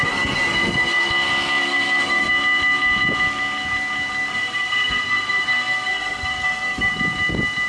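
Dutch level-crossing bells ringing steadily and loudly while the half-barriers lower, cutting off suddenly near the end as the barriers come fully down.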